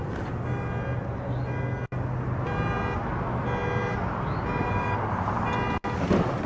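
A car's warning chime sounds over and over, about once a second, while the door stands open. Beneath it runs a steady low hum.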